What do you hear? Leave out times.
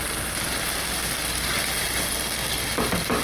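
Beef frying in an onion and red chili sauté in a stainless steel pot, a steady sizzle as the meat is seared to seal it before water goes in. Metal tongs click against the meat and pot now and then as the pieces are turned.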